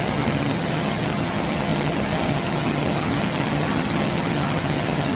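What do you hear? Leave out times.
Muddy floodwater pouring fast over the rock ledges and rapids of a waterfall, a steady, even rush of water. The river is swollen by a flash flood.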